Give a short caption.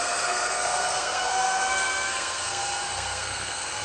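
ESU H0 model of a DB class 216 diesel locomotive running with its sound decoder playing the diesel engine sound.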